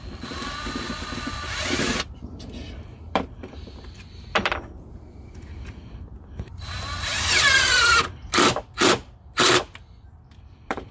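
Cordless drill driving screws through steel shelf brackets into wooden legs: two longer runs of the motor, the second dropping in pitch near its end, then three quick bursts of the trigger. A few sharp clicks fall between the runs.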